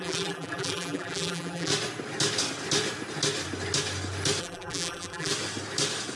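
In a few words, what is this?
punch press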